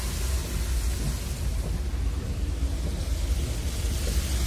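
Steady low rumble and hiss inside a car's cabin as it drives along a rain-soaked road.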